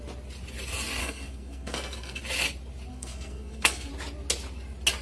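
Long pandan leaves rasping and rustling as they are handled and worked by hand, in a few separate scraping strokes, with three short sharp clicks in the second half.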